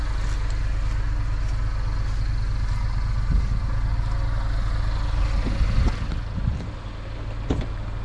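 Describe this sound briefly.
Infiniti QX30 engine idling steadily, with a constant low hum.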